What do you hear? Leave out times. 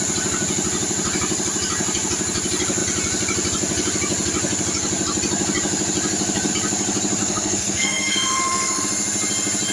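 Bandsaw mill running steadily while sawing a sengon log: a constant engine drone with a fine, rapid pulse, and a steady high whine above it.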